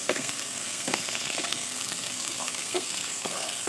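Chopped garlic, onion and ginger sizzling in hot oil in a frying pan, stirred with a wooden spatula that clicks and knocks against the pan a few times.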